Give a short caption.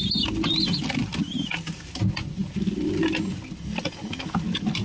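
Racing pigeons cooing in low, repeated phrases that stop and start with a few quiet gaps.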